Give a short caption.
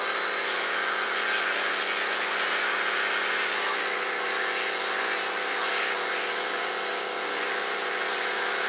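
Steady hiss of water from a hose spray nozzle spraying onto a soapy area rug, over a steady machine hum.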